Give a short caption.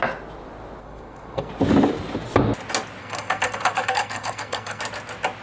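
Setting up a drill press: a couple of knocks.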